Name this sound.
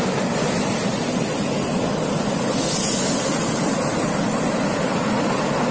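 sea waves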